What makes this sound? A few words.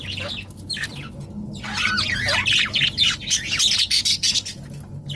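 budgie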